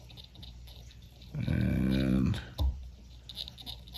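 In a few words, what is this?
voice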